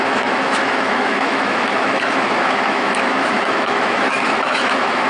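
A few sparse, light metallic clicks as needle-nose pliers crimp and fold over the cut edge of a thin steel can sheet, over a steady faint hiss.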